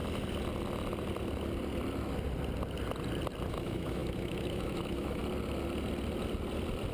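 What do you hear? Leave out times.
Onboard sound of a Honda Cadet kart's single-cylinder Honda GX160 four-stroke engine running at racing speed. It is loud and continuous, and its note repeatedly dips and climbs as the kart slows for corners and accelerates out of them.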